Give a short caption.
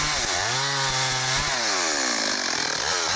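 Stihl MS 382 two-stroke chainsaw running and cutting wood. Its engine note rises and falls as the throttle is opened and eased.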